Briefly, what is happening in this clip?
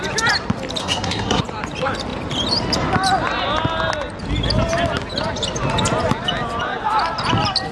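Basketball dribbled and bouncing on an outdoor hard court, with many short sharp bounces, under players and spectators calling out and talking.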